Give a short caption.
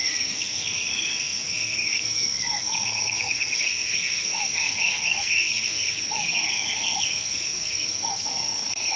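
Outdoor African bush ambience: a steady high insect drone, with bird chirping.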